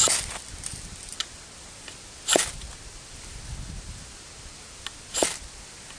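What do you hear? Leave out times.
Ferro rod being struck to throw sparks onto tinder.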